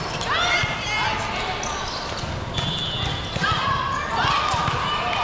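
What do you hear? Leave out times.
Indoor volleyball play in a large hall: players calling out and shouting, sharp ball hits, and shoes squeaking on the court.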